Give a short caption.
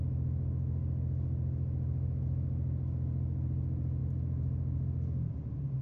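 Irish Rail 29000 class diesel multiple unit running, heard from inside the passenger saloon: a loud, steady low engine drone with rumble.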